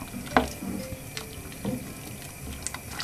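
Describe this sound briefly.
Wooden spoon stirring sliced onions and sweet peppers in a pot of liquid: the liquid sloshes, with about ten irregular knocks of the spoon against the pot.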